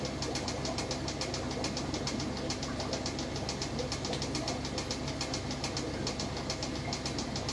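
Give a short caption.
Aquarium pump running: a steady low hum with a fast, even rattle over it.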